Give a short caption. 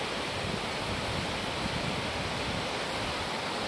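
Muddy river in flood rushing past in a steady wash of churning water, with some wind buffeting the microphone.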